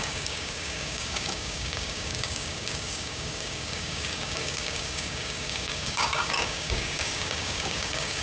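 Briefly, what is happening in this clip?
Ground beef and onion frying in a pot with a faint, steady sizzle.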